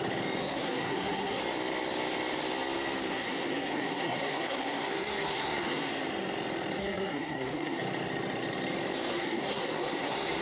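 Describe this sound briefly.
Small bike engine running hard and steadily with a buzzing note, its pitch dipping and rising a few times as the revs change.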